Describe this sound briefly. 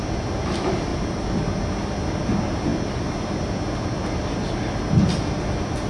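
Room tone of a large lecture hall: a steady hiss with a few faint short knocks.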